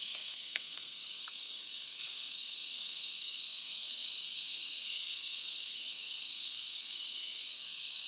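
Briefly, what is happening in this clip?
Steady high-pitched drone of an insect chorus in forest, changing abruptly in level at several points. A few sharp clicks of chopsticks and cookware.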